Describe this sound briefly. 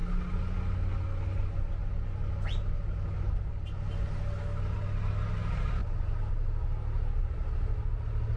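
Diesel engine of a 4x4 expedition truck running under load on a rough track, a loud low hum whose pitch steps up and down several times as the revs change.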